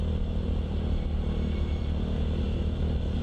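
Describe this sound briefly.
Yamaha Mio i 125 scooter's single-cylinder engine running steadily as the scooter is ridden along the road.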